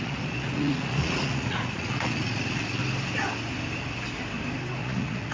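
A steady low hum over a constant background noise, with one short click about two seconds in.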